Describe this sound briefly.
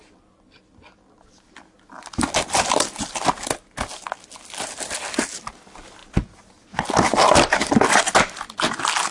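A cardboard trading-card retail box torn open and its foil packs handled and ripped open: several bursts of tearing and crinkling with pauses between.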